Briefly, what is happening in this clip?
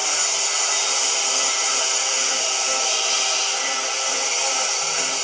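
CNC cutting torch hissing steadily as it cuts through 80 mm steel plate for a flange, with a faint steady machine hum underneath.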